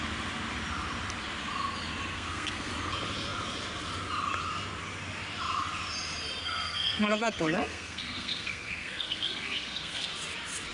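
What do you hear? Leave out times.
Birds chirping in the background over steady outdoor ambient noise.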